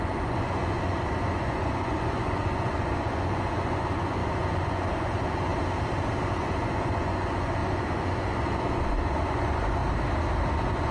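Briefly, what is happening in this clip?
JR Hokkaido KiHa 183 series diesel multiple unit at the platform.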